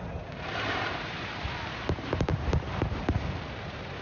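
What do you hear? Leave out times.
Aerial fireworks shells bursting.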